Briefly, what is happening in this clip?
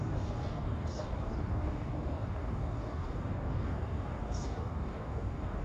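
Outdoor ambience.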